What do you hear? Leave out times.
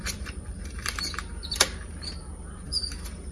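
Small clicks and taps of gravel and scrabbling as a mouse and a sidewinder rattlesnake move over a terrarium's stony floor.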